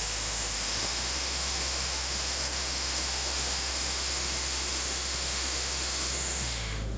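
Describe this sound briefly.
2000 Ingersoll Rand P185WJDU towable air compressor, driven by a John Deere four-cylinder diesel, running steadily.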